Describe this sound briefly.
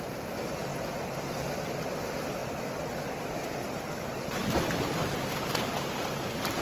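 Swimmers splashing in a pool.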